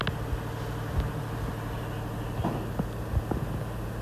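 A steady low background hum, with two sharp clicks right at the start and a few faint knocks after.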